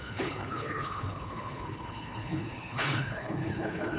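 Strong storm wind blowing in gusts. Over it a thin whistling tone rises quickly and then slides slowly down, twice, the second time just after a sharp knock about three seconds in.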